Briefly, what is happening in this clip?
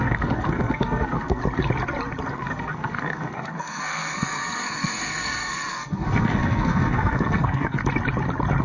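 Scuba diver breathing through a regulator underwater, heard through the camera housing.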